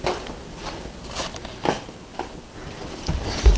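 Footsteps on an indoor floor: a few light, spaced steps, with a low rumble of camera handling building near the end.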